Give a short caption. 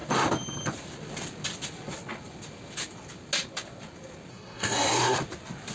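Cordless drill driving screws into plywood.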